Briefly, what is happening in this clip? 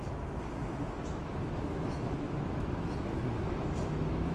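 Sydney light rail tram (Variotram) running along its track.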